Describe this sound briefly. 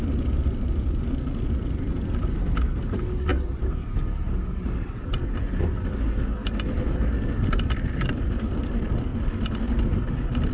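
Wind rushing over the bike-mounted camera's microphone and tyre rumble from a road bike ridden on asphalt, with scattered light clicks and rattles from the bike.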